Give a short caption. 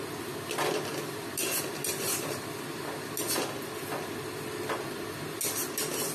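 Flat spatula scraping and knocking against a metal kadai as onions, ginger-garlic paste and slit green chillies are stir-fried, the masala being cooked down (kashano) for biryani.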